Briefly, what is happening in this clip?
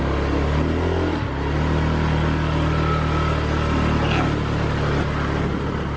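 125 cc moped engine running under way, with wind on the microphone.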